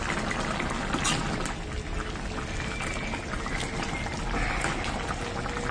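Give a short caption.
Pork batchoy broth bubbling in a pan: a steady simmer with many small pops and a couple of sharper clicks.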